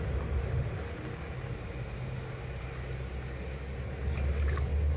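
Wok of chicken feet on the stove just after water has been poured in: a steady low rumble with a faint hiss, and a sharp clink about five seconds in.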